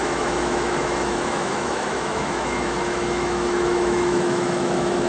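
Floor buffer and backpack vacuum running together while buffing a hardwood floor for a recoat: a steady motor whir with one constant hum in it.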